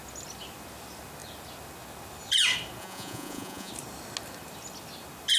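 Yellow-shafted northern flicker giving two loud, sharply falling single-note calls about three seconds apart. A single sharp click comes between them.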